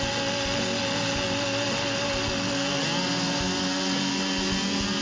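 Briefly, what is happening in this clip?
Echo CS-670 two-stroke chainsaw running steadily with the bar held out of the wood.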